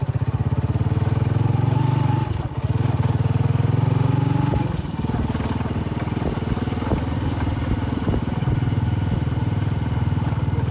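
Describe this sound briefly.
Honda motorcycle engine running under way on a dirt track, its revs rising and falling a few times with short dips.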